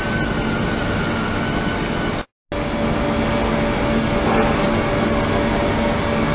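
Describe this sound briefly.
A 72 kHz, 300 W ultrasonic tank running with a water-filled plastic container in it.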